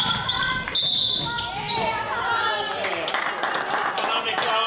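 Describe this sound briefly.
A basketball bouncing on a wooden gym floor during play.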